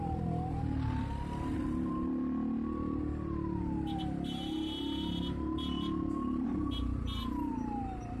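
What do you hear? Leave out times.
Emergency-vehicle siren in a wail pattern.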